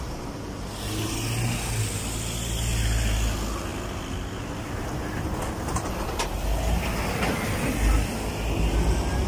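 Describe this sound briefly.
Road traffic passing.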